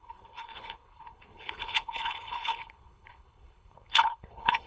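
Close handling noise as a small perch is unhooked by hand: soft crunching and rustling of fingers on the fish and the soft-plastic lure, with two sharp clicks about four seconds in.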